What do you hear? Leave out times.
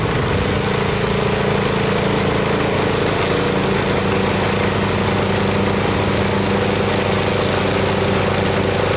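Briggs & Stratton 344 cc industrial petrol engine of a PANTER FD-344-HG walk-behind high-grass mower, running steadily at working speed while its mulching blade cuts tall grass.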